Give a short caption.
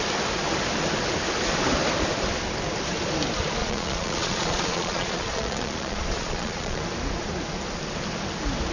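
Small waves washing onto a cobble beach: a steady surf wash that swells and eases.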